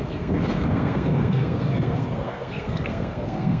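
A horse moving close by, its hooves thudding on soft ground, under a faint murmur of voices.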